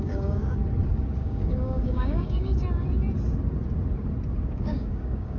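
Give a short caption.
Steady low rumble of a car heard from inside its cabin, with a few faint short voice sounds now and then.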